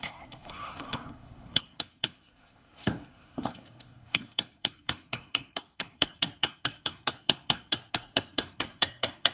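A small hammer strikes a steel punch held in the eye of a loose ball peen hammer head clamped in a vise, working the eye so the head will fit its handle more tightly. After some handling clatter and a few separate strikes, there is a fast, even run of sharp metal-on-metal taps, about five a second, from about four seconds in.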